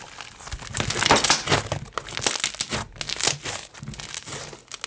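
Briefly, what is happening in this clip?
Inflated cream slime being squeezed, stretched and folded by hand, giving a dense run of irregular crackling bubble pops.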